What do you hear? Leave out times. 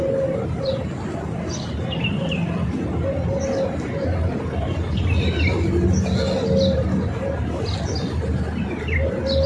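Pigeons cooing in short, low, repeated phrases, with many quick high-pitched bird chirps going on over them.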